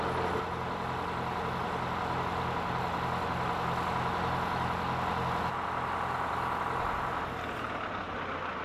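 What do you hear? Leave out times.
The sawmill's Detroit Diesel power unit running steadily with a regular low pulsing.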